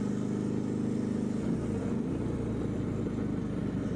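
Motorcycle engine running steadily on the road while being ridden. About one and a half seconds in, its note shifts lower and becomes rougher, then settles back to a steady tone near the end.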